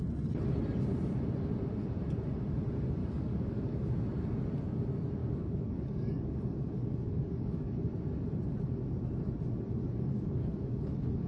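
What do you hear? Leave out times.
Steady cabin noise of an Airbus A330-900neo in flight: the deep rumble of its Rolls-Royce Trent 7000 turbofans and the rush of air, heard from a window seat.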